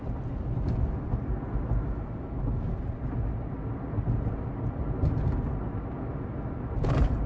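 Car driving, a steady low engine and road rumble, with a short rushing sound about six and a half seconds in.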